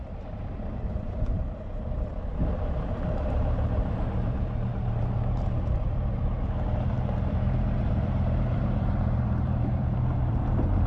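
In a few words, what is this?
bus engine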